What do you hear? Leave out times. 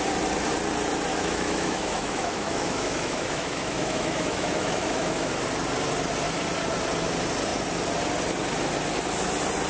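Go-kart engine heard from on board, running under load and rising and falling in pitch as the kart accelerates out of corners and slows into the next, over a steady rushing noise.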